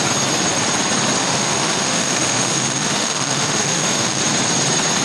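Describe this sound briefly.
Sikorsky VH-60N presidential helicopter running on the ground with its rotor turning: a steady, even engine noise with a high whine held on one pitch.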